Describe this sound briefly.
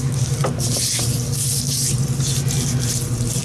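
Hands rubbing dry seasoning rub into a raw pork shoulder (Boston butt), an irregular soft swishing that swells and fades, with a few light taps. A steady low electrical hum runs underneath.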